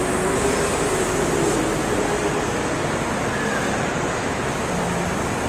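A heavy truck engine running steadily, a constant noise with a faint hum.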